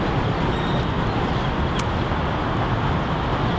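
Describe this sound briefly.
Steady din of city traffic from the streets below, with a few short high-pitched squeals on top.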